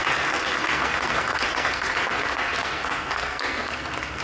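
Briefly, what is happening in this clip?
Audience applauding.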